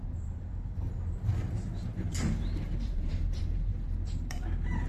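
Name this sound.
rooster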